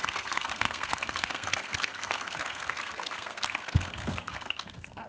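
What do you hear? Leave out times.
Audience applauding.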